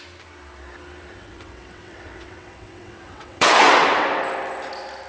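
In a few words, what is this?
gunshot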